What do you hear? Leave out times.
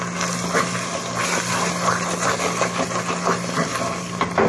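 Wooden spoon stirring and scraping a thick spiced onion paste in a metal pot.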